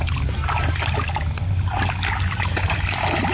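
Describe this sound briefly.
Feet wading through shallow water and mud in a flooded rice paddy: a run of small, irregular splashes and squelches.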